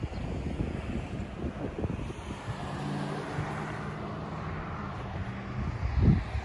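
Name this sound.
car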